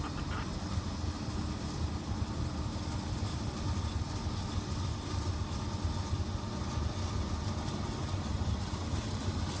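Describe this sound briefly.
Steady low road and rail rumble heard from inside a moving car's cabin, with a Norfolk Southern freight train running alongside.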